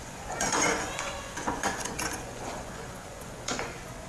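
A few light clicks and taps of tongs and a wire skimmer against the wok as fried jalebis are lifted out of the oil, spread out over a few seconds.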